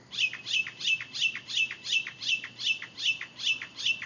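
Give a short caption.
Northern mockingbird singing at night, running through a string of different phrases and repeating each several times before switching. First come separate single notes.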